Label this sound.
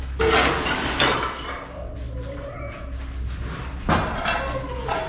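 clatter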